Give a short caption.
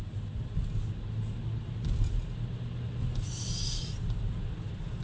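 Car driving, heard from inside the cabin: a steady low engine and road rumble.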